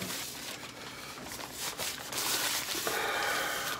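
Paper napkin rustling as it is pressed and wiped over the nose and mouth, with breathing through it, louder over the last second or so.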